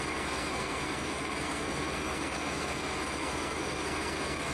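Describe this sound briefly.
A passenger train rolling away, its noise slowly fading.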